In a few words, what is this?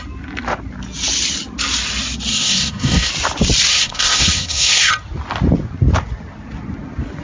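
gravel scraping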